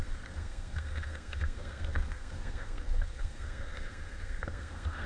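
Skis sliding and scraping over wind-rippled snow, a steady hiss broken by many small irregular clicks, with wind buffeting the microphone as a low rumble.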